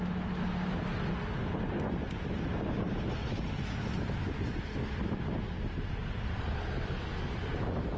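Wind rushing over the microphone of a camera on a moving bicycle, mixed with road and motorcycle traffic noise. A steady engine hum fades out about a second in.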